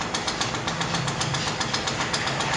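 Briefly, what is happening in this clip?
An engine running steadily with a rapid, even knocking beat.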